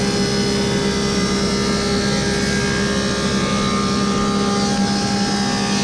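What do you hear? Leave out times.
Woodmaster 725 planer running and cutting a wooden slab as it feeds through, a loud steady drone with a ringing, many-toned whine above it.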